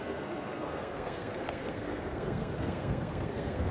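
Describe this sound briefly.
Steady rush of flowing river water with wind buffeting the microphone.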